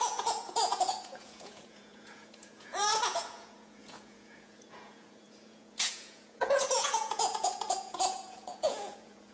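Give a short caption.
A baby laughing in fits.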